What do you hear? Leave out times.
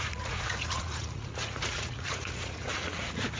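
Plastic mesh scrubber rubbed over the wet skin of a whole fish lying on cardboard: irregular wet scrubbing and sloshing with scattered small clicks, over a steady low hum.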